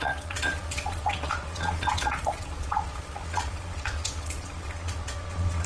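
A utensil stirring melted soap in a glass measuring jug, clinking irregularly against the glass many times.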